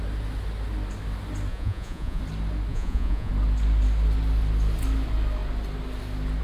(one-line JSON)
{"title": "cologne, antwerpenerstr, ferngest.gabelstabler", "date": "2008-06-26 17:51:00", "description": "ferngesteuerter gabelstabler auf strasse abladend, mittags\nsoundmap nrw - social ambiences - sound in public spaces - in & outdoor nearfield recordings", "latitude": "50.94", "longitude": "6.94", "altitude": "58", "timezone": "Europe/Berlin"}